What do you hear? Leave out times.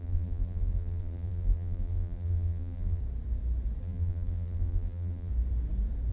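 Steady low rumble of a passenger train running along the track, heard from inside the railcar.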